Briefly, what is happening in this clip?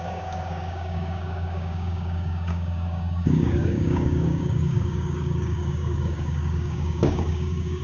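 Diesel engine of a Cat mini excavator running steadily as it works, setting concrete drainage segments.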